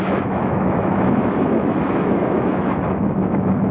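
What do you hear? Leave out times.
Jet ski engine running at a steady speed with a constant hum, mixed with wind rushing over the microphone.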